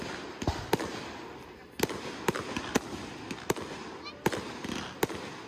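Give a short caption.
Fireworks display: aerial shells burst one after another in sharp bangs.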